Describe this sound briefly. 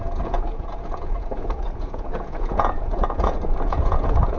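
Mountain bike rolling over a rough, stony dirt path, its chain and parts rattling unevenly, over a steady low rumble.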